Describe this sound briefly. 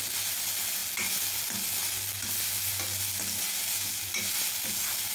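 Chopped vegetables sizzling in oil in a stainless steel pan as they are stirred.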